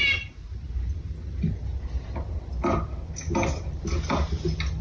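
Irregular light clicks and taps, roughly one every half second to a second, over a quiet background, after a louder sound cuts off about half a second in.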